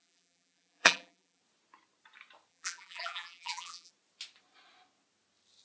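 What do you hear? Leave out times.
Merkur Slant double-edge safety razor with a carbon steel blade scraping through lathered stubble in quick, short strokes, pausing now and then.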